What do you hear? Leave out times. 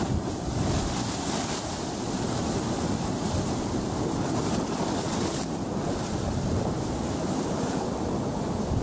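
Sea waves breaking and surging against a rocky shore: a loud, continuous wash of surf and spray that swells and eases as each wave hits the rocks.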